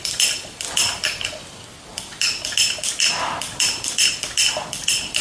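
Irregular light clicks and taps with a brief metallic ring, from small plastic fork parts and a grease tube knocking against the steel shafts of an RST Gila T5 suspension fork as grease is worked into the parts. The taps come in a run, pause briefly about a second in, then resume.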